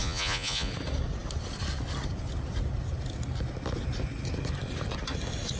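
Hands handling a wire and relay at a truck's under-hood fuse box: a sharp click at the very start, a few quick light clicks and rattles in the first second, then scattered faint ticks and scrapes.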